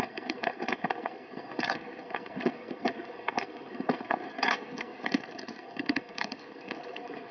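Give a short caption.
Plastic wrap being picked and peeled off an AA lithium battery with pliers: irregular small crackles and clicks of the film and the pliers' jaws on the battery.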